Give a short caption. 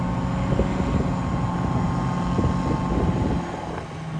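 Lifted mega truck's supercharged 365-cubic-inch V8 cruising along the road, heard from behind with wind on the microphone.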